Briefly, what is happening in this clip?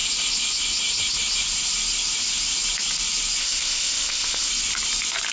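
Plastic wrap crinkling and crisp lettuce leaves tearing and snapping off a head, in short scattered crackles.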